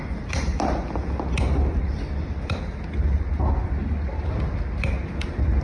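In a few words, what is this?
hoof nippers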